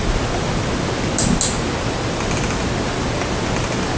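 Two quick computer mouse clicks, close together about one and a half seconds in, over a steady low hiss of room noise.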